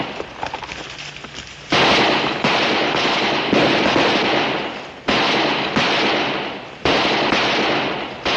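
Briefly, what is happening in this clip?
Gunfire in a shootout.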